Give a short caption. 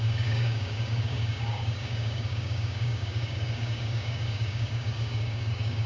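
ATV engines running steadily, a low, even rumble with no revving.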